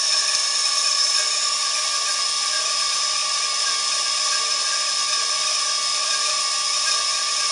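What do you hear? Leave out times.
Bauer high-pressure air compressor running, a steady mechanical drone with a constant high whine and hiss.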